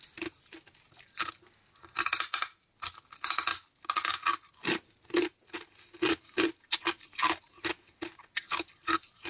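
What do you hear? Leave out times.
Hard clear ice being crunched between the teeth.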